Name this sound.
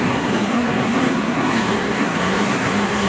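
fire engine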